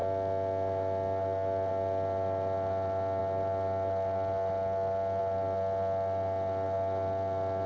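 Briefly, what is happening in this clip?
Wahl electric hair clipper running steadily, a constant electric buzz with a deep low hum beneath it, heard very close up.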